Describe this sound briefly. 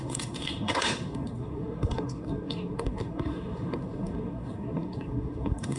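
Close-up chewing and biting of seafood boil, with a few sharp cracks of snow crab shell being broken.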